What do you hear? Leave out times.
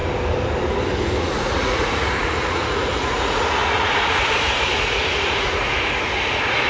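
Boeing 737-800's twin CFM56-7B turbofan engines at departure power as the airliner rolls down the runway away from the listener.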